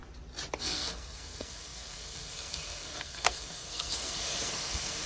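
Filter sand pouring from a 20 kg sack into the empty tank of a 24-inch Lacron sand filter: a steady hiss that starts about a second in. A few light clicks come from handling the sack.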